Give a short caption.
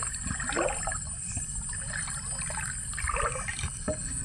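Night ambience by a small stream: a steady high-pitched insect chorus over trickling water, with scattered rustles and knocks.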